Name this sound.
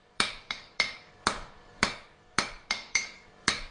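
hammer on anvil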